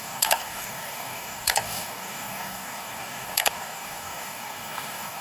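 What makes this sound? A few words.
river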